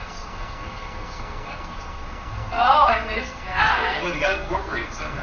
Occidental Ave. S, Seattle, WA, USA - Street Headaches (Underground Tour 2)
Just east of former butcher shop. Following a historical overview of street-level reconfiguration, tourist relates recent news story about cement poured into sewer pipe. A nearby compressor pumps out water. "Bill Speidel's Underground Tour" with tour guide Patti A. Stereo mic (Audio-Technica, AT-822), recorded via Sony MD (MZ-NF810).